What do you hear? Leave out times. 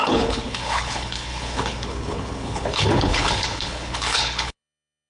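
Steel tool chest drawers sliding open and shut, with clacks and rattles of metal tools and parts being moved inside.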